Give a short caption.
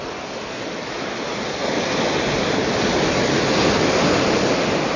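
Ocean surf washing up a sandy beach among rocks.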